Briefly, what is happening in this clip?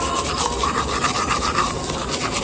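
A manual toothbrush scrubbing teeth close to the microphone: fast, rough back-and-forth rubbing.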